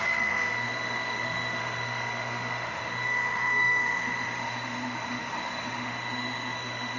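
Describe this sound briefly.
Small electric centrifugal water pump running under a water test, a steady motor whine over the hiss and splash of water spraying from a leaking fitting.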